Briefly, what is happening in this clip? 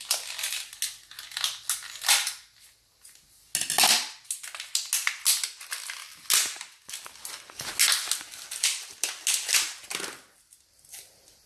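Hands opening a Shopkins blind bag and handling the small plastic toy pieces inside: crinkling wrapper and a long run of light clicks and clatters.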